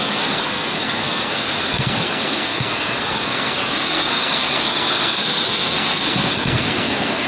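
Steady rushing noise of running water, with two faint knocks about one and a half and two and a half seconds in.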